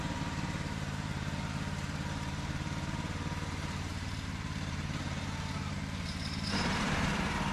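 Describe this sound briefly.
MT8-070 Mini two-wheel walking tractor's engine running steadily under load while ploughing with a ZP-130 plough.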